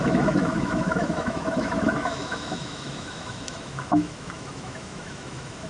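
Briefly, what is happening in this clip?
Scuba diver exhaling through a regulator underwater.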